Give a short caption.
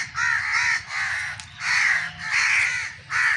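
Massey Ferguson tractor's diesel engine running steadily, driving two tube-well pumps by belt, with water gushing from two pipes into a concrete tank.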